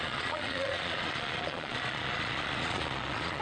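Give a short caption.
Steady outdoor noise from a group of soldiers, with brief voices and a few sharp knocks.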